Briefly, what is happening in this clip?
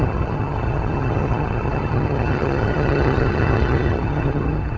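Steady wind and road noise from a motorcycle riding through city traffic.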